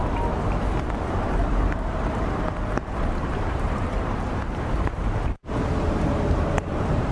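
Rain falling on a flooded street, a steady hiss of drops on standing water over a low rumble. The sound drops out for an instant about five and a half seconds in.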